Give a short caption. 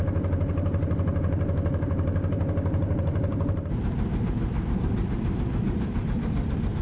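Small wooden fishing boat's hand-cranked inboard engine running steadily under way.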